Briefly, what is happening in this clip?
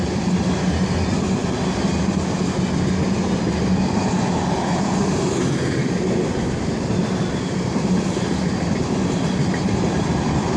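Freight train of tank cars rolling past close by: a steady loud rumble and clatter of steel wheels on the rails.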